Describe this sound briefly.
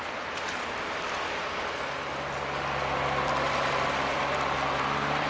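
Steady rush of water washing at the shoreline as a cargo ship passes.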